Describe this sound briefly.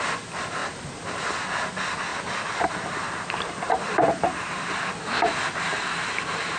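Soapy sponge scrubbing a stainless steel sink: steady wet rubbing through the foam.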